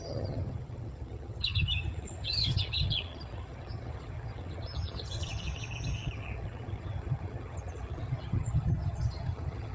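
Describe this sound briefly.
Wild birds chirping and singing in several separate bursts of quick high notes, over a faint steady background hiss.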